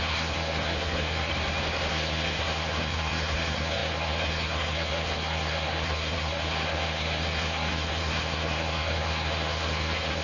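A heavy engine running steadily, giving a loud, constant low rumble with a faint steady hum above it.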